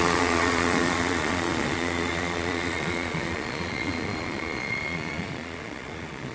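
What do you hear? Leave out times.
A DB Class 628 diesel multiple unit pulls away.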